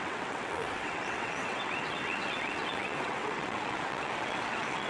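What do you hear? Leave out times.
Outdoor ambience.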